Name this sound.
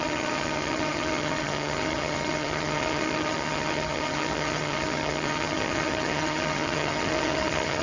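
drone motor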